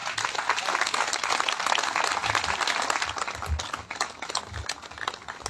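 Audience applauding: dense clapping that starts at once and thins out over the last couple of seconds.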